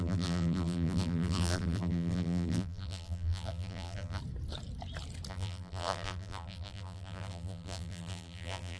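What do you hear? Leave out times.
A dog crunching and chewing a raw chicken quarter, the bone and skin cracking in irregular sharp clicks.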